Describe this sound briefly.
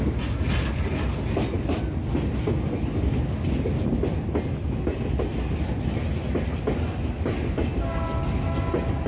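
Freight train of covered hopper cars and boxcars rolling past close by: a steady rumble of the cars with the wheels clacking over the rail joints.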